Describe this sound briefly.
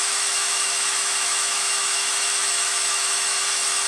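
Vacuum cleaner running steadily: a constant rush of air with a motor whine held at a few fixed pitches, never changing in level.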